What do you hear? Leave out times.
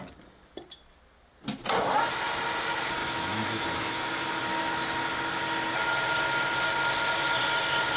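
Metal clicks and knocks as a workpiece is clamped in a metal lathe's three-jaw chuck.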